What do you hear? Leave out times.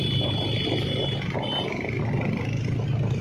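Motorcycle engine running steadily under way.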